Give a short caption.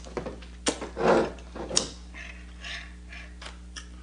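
Close-miked eating-table sounds: irregular sharp clicks and taps.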